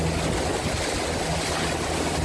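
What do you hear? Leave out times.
A motorboat's engine runs steadily under heavy wind buffeting on the microphone and the wash of water.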